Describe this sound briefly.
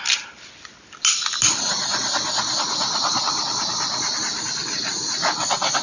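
Handheld butane torch lit with two igniter clicks.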